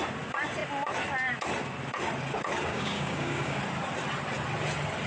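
A cleaver chopping grilled meat on a chopping board: about six sharp chops roughly half a second apart, stopping about two and a half seconds in, over a steady low street hum.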